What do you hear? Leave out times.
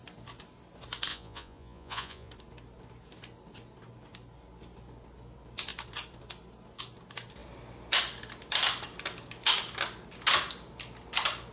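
Knife blade cutting a section out of a stiff white plastic part: sharp clicks and snaps as the blade bites and bits of plastic break off.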